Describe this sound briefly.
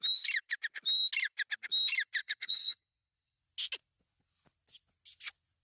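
Grey francolin (teetar) calling.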